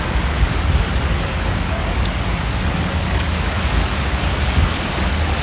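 Wet snow falling on a wet city street: a steady hiss of precipitation over a low, uneven rumble.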